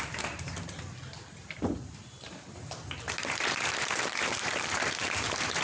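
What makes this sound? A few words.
applause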